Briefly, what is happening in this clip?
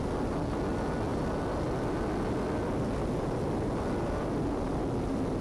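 Motorcycle cruising at steady speed: loud wind noise on the microphone over the engine's hum.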